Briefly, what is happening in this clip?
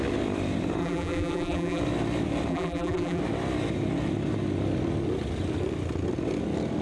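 Race ATV engine at race pace under the rider, its pitch climbing and dropping again and again as the throttle is worked and gears change over rough dirt.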